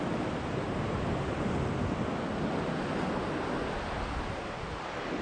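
Lake Huron waves breaking and washing up a sandy beach, a steady surf, with wind rumbling on the microphone.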